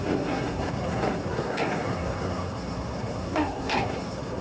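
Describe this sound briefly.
A National Gas Engine, a large single-cylinder horizontal stationary engine run on producer gas, turning over slowly.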